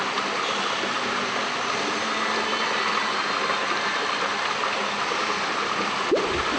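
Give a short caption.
Steady rush of circulating water in an indoor saltwater fishing pond.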